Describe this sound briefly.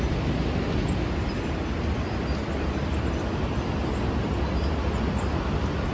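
Steady low outdoor rumble with no distinct events, and a few faint high ticks.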